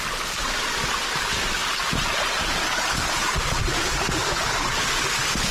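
Small stream trickling and running over stones, a steady rush of water, with a few light thumps scattered through it.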